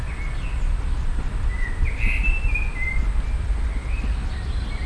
stereofeldaufnahmen im september 07 mittags
project: klang raum garten/ sound in public spaces - in & outdoor nearfield recordings